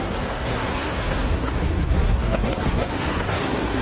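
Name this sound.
waves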